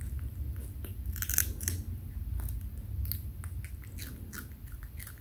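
Baby macaque chewing and picking at a piece of raw green vegetable: a run of small crisp clicks and smacks, loudest about a second in, over a low steady hum.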